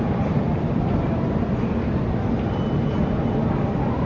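Steady airport-terminal background noise: an even low rumble with no clear single source, and a faint, brief high tone a little under three seconds in.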